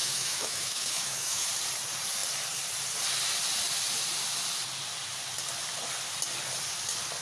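Chopped onion, capsicum and tomato sizzling as they are sautéed in oil in a hot kadai: a steady hiss, with a few faint clicks of the stirring spatula.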